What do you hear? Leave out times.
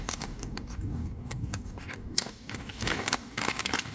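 Plastic packaging and bubble wrap crinkling in irregular bursts with short pauses as parts are unpacked and unwrapped by hand, with a few light knocks as items are set down.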